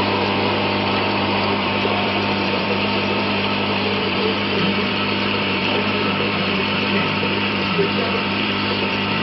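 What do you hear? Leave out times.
Aquarium pump humming steadily under a constant hiss.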